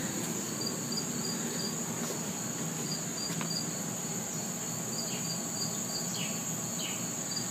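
Insects trilling outdoors in a steady, high-pitched chorus. About halfway through, a run of short falling chirps joins in, repeating a little under twice a second.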